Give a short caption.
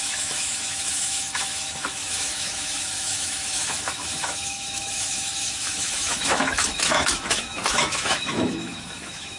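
Electric rotating cattle brush running with a faint steady motor whine, its bristles scrubbing against a cow's head.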